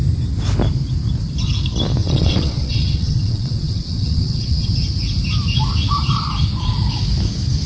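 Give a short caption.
Insects buzzing in a steady high-pitched drone over a low rumble.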